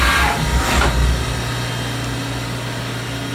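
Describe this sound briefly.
Haas CNC vertical mill running a drilling program, its spindle driven by a Magnetek GPD 503 drive, with a steady electrical hum.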